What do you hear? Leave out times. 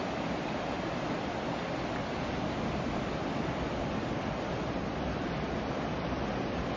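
Steady rush of a shallow rocky river pouring over a low concrete weir and cascading among boulders.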